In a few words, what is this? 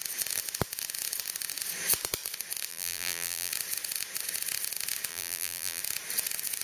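MIG welder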